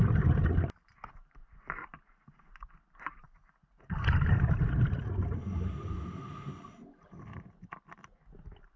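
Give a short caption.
Scuba diver breathing through a regulator underwater.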